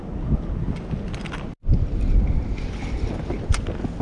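Wind rumbling on the microphone, with a few faint clicks. The sound cuts out completely for an instant just under two seconds in, then resumes louder.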